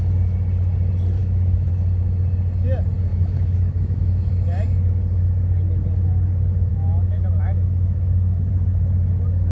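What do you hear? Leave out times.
A small engine running steadily with a low, even drone, with faint voices now and then.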